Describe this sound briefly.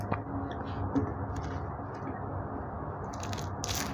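Hands peeling a sweet orange, the rind tearing and scraping off in short rips.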